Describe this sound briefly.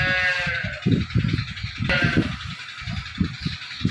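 Cattle mooing.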